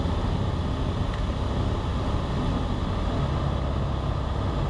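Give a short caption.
Piston engine and propeller of a high-wing single-engine light aircraft heard from inside the cabin in cruise flight: a loud, steady drone mixed with airflow noise.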